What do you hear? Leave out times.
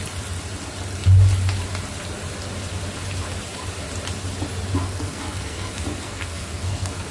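Oil sizzling steadily as chopped garlic, ginger, green chillies and cashews fry in a non-stick kadai, with a few light taps of a wooden spatula.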